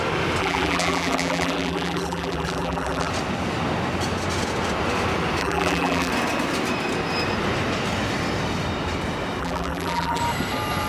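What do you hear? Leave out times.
Diesel passenger locomotive, a Caltrans F59PHI, rolling in with a bilevel train.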